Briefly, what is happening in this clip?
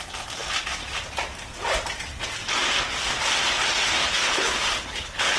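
Thin plastic carrier bag rustling and crinkling as it is handled.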